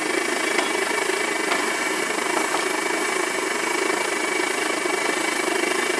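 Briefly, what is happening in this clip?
Banana slices deep-frying in a large iron kadai of hot oil: a steady sizzle and bubbling, over a steady low rumble.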